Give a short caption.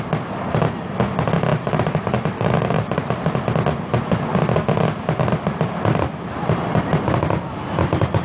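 Aerial fireworks display.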